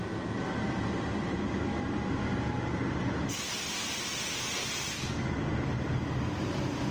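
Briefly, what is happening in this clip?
GE U20C (GEU-20) diesel-electric locomotive running as it pulls a passenger train away and passes close by.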